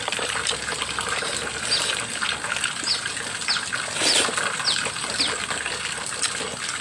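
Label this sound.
chirping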